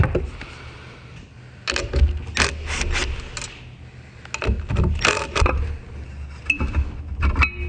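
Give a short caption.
Hand tools working the housing bolts of a diesel turbocharger on a workbench: bursts of rapid ratchet clicking with metal clinks, knocks and scrapes as the bolts are loosened.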